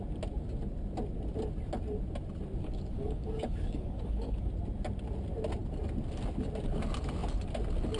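Jeep Grand Cherokee driving over rough grassy ground, heard from inside the cab: a steady low engine and road rumble with irregular knocks and rattles as it takes bumps.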